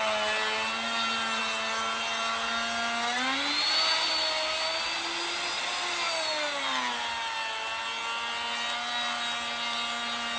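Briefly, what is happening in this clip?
DCA electric router running and cutting along the edge of a wooden board.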